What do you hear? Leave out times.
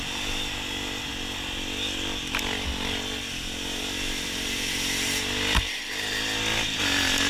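Honda CRF250F's single-cylinder four-stroke engine running as the dirt bike is ridden hard on a trail, its pitch rising and falling with the throttle, with clatter and a few sharp knocks from the bike over rough ground.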